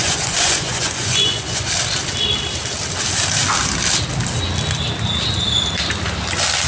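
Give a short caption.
A cat hissing in several short bursts, a defensive warning at another cat. In the background a bird calls a run of about eight short, even notes, with a few high chirps later.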